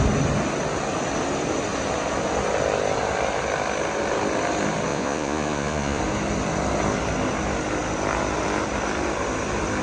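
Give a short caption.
Engines of a high-wing twin-engine turboprop plane running steadily with the aircraft standing on the ground, a continuous propeller and engine drone with no clear rise or fall.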